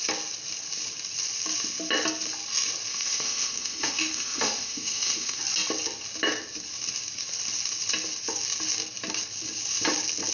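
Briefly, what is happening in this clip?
Sliced red onions sizzling as they sauté in hot oil in a metal pan, with the steady hiss of frying broken by frequent scrapes and taps of a utensil stirring against the pan.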